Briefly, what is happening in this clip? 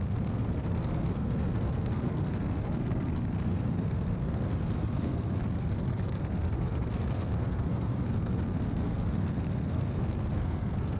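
Steady rush of airflow and the low drone of an Evektor Sportstar light aircraft's four-cylinder Rotax 912 engine in flight, heard from a camera mounted outside under the fuselage. The noise is loud and even throughout, with the weight in the low rumble.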